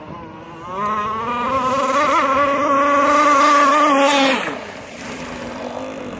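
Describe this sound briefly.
Radio-controlled catamaran boat with a Zenoah G260 PUM two-stroke petrol engine running flat out across the water, a high, buzzing engine note.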